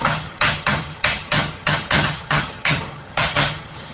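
Chalk tapping and scratching on a chalkboard as a line of maths is written: a quick, irregular run of short sharp strokes, about three or four a second.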